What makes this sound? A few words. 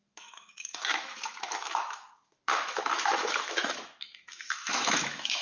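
plastic toys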